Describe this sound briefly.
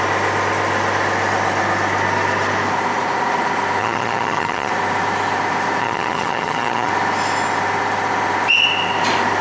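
Small car ferry's diesel engine running steadily with a deep hum and a steady drone.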